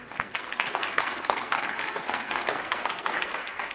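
Audience applauding: many hands clapping at a steady level that eases slightly near the end.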